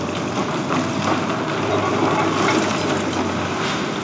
berlin - eisfabrikskelett
eisfabrik, skelett, deconstruction, TLG, monument, monumental care, veb kuehlhaeuser